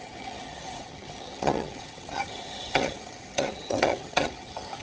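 Metal tongs tossing sauced zucchini noodles in a nonstick frying pan, giving scattered short clicks and scrapes against the pan over a faint sizzle.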